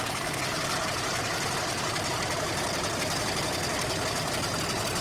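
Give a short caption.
A pair of Class 50 diesel locomotives, 50007 'Hercules' and 50049 'Defiance', running with their English Electric 16-cylinder engines and getting steadily louder.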